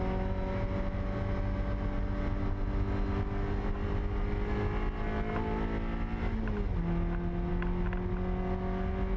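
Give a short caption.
A 2000 Toyota MR2 Spyder's stock 1ZZ 1.8-litre four-cylinder engine running hard on track, heard from inside the cabin over heavy road and wind noise.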